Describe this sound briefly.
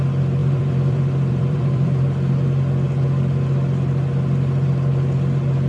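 Fishing boat engine idling, a steady low hum that holds the same speed throughout.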